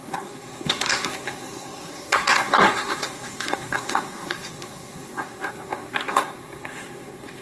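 Plastic pieces of a Nina Ottosson Dog Brick puzzle clicking and clattering as a dog noses and paws at its sliding tiles. The knocks come irregularly, loudest in a quick cluster about two and a half seconds in, with lighter clicks following until a second or so before the end.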